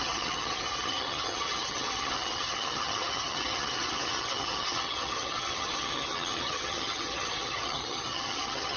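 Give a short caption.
Oxy-fuel brazing torch hissing steadily while a copper refrigerant line joint is brazed.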